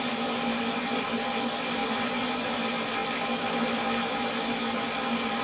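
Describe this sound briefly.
Stand-mounted pet grooming dryer running steadily, blowing air for fluff drying: a constant rushing hiss over a steady motor hum.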